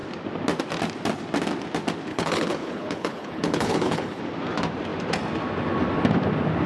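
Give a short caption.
Fireworks display: aerial shells bursting in a dense, continuous run of sharp bangs and crackling.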